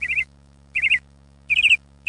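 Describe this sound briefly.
A small bird chirping: quick runs of short, high chirps, broken by brief pauses.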